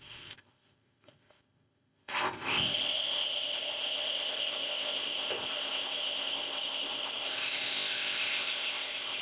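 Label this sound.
table saw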